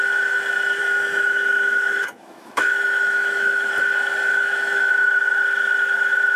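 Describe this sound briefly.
Small metal lathe running at steady speed, its motor and drive giving a constant high whine.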